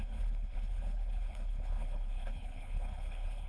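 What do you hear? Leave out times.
Jeep Wrangler LJ Rubicon driving, heard from under the front axle.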